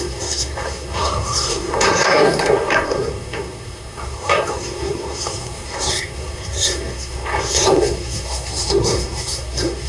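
Honeywell HR92 radiator thermostat head being screwed by hand onto a Heimeier valve: faint plastic-on-metal rubbing and small clicks as it is turned, with one sharper click about two seconds in.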